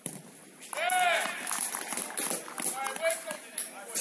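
A football is struck from a free kick with a short thud. About a second later come loud shouts and cheering from players as the goal goes in.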